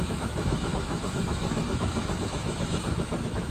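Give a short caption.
A train running along the track.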